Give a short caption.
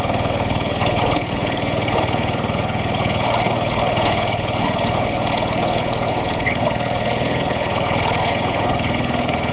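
Small go-kart engine idling steadily, close up, while the kart stands still.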